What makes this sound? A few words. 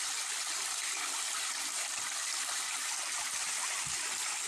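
creek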